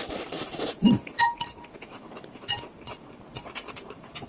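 A slurp of instant noodles, then thin metal chopsticks clinking against a glass bowl several times as more noodles are picked up. The sharpest clink comes about one and a half seconds in.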